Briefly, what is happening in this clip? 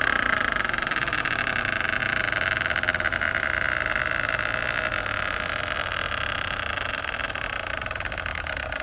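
Massage gun motor running unloaded, heard fast-forwarded, slowly growing quieter as its failing lithium-ion battery pack runs down.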